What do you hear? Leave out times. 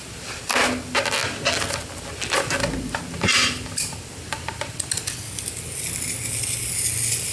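White foam hissing and sputtering as it is squeezed out through the neck of a balloon.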